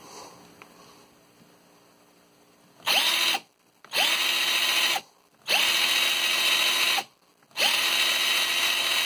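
Drill Master 18-volt cordless drill's brushed motor run four times in short trigger pulls, about two and a half seconds in, each run spinning up quickly to a steady whine and then stopping; the runs get longer, the last about a second and a half. The motor sparks inside at the vents as it runs.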